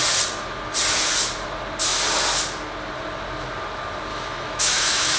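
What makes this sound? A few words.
spray gun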